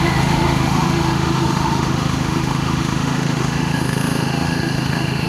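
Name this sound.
power tiller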